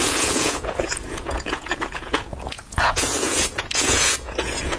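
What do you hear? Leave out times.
Close-miked slurping and chewing of saucy noodles.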